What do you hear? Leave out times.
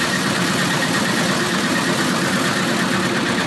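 Homemade propolis-screen beating machine running steadily: a 1 hp electric motor belt-drives a metal drum fitted with four rows of cut tyre rubber that beats the propolis off a plastic screen held in it.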